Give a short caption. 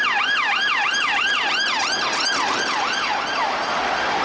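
Two UK police car sirens.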